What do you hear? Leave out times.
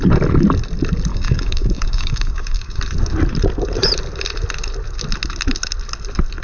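Muffled water sounds picked up by a camera underwater during a spearfishing dive, with scattered small knocks and clicks.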